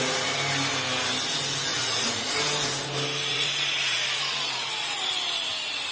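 Angle grinder with a thin cutting disc cutting through stainless steel sheet. About halfway through it is lifted off and winds down with a falling whine. A sudden loud knock comes near the end.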